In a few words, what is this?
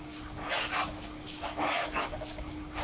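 pen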